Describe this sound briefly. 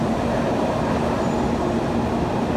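Steady hum of a Shinkansen bullet train standing at the platform, with a faint low steady tone in it.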